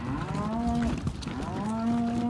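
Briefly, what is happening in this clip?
Angus steers mooing.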